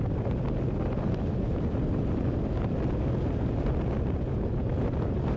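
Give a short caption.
Wind buffeting the microphone of a camera on a moving vehicle, a steady low rumble mixed with road and engine noise.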